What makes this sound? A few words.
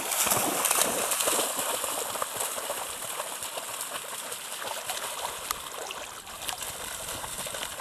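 water splashing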